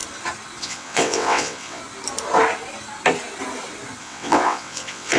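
Wooden spoon stirring thick rajma curry in a metal pot: soft scrapes and wet swishes every second or so, then a quick run of about seven sharp knocks near the end as the spoon is tapped against the pot.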